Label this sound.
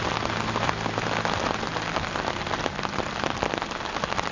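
rain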